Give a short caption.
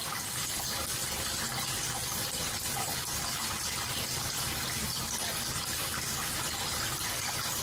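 Thin stream of tap water running from a wall-mounted spout into a washbasin and swirling down the open drain, faint and steady.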